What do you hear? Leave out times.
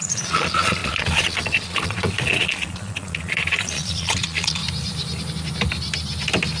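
Scattered clicks, taps and knocks of an RVLock keyless handle's plastic and metal parts being handled and fitted into an RV cargo-bay door, over a steady low hum.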